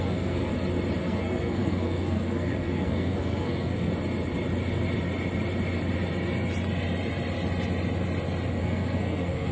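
Steady low mechanical rumble with a constant low hum, like distant engines and machinery, unchanging throughout.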